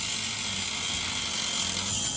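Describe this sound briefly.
Rust being chipped and scraped off a ship's steel deck.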